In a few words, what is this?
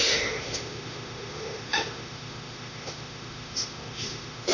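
noodle slurping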